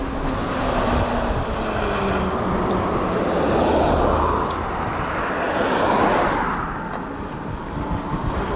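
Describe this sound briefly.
Sondors Fold X electric folding bike being ridden on pavement: a steady rumble with a humming tone from the rear hub motor.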